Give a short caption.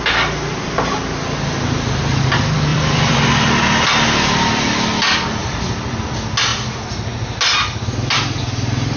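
Kitchen knife knocking on a plastic cutting board as chilies and garlic are chopped and scraped together: about eight sharp knocks at uneven intervals over a steady low background hum.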